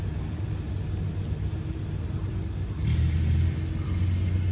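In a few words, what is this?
traffic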